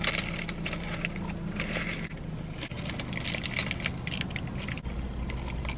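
Paper sandwich bag crinkling and rustling in the hands while eating, over the steady low hum of the car cabin; a deeper rumble joins about five seconds in.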